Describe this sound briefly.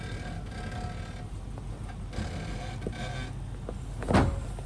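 1999 Range Rover P38's V8 engine running steadily at low revs as it crawls over rocks.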